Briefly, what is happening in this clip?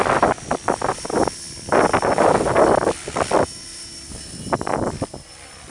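Mikado Logo 550 SX electric RC helicopter flying aerobatics: a steady high whine from the motor under irregular surges of rotor whoosh as the blades load up.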